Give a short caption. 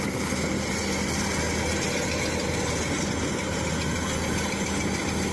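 Thai-built 105 rice combine harvester's engine running steadily under load while it cuts and threshes, a constant low hum with a steady tone over the dense clatter of the machine.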